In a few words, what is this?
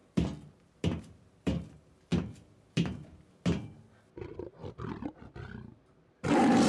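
roar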